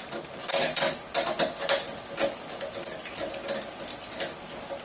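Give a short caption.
Irregular metal clicks and ticks of a hand driver tightening quarter-inch bolts into the aluminium reflector of a thermal copier's lamp assembly.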